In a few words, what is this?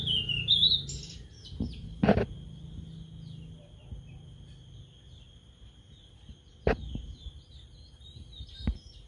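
songbird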